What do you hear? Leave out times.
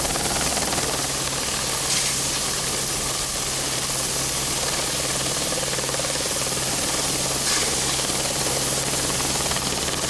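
Helicopter hovering close by, its engine and rotor running steadily.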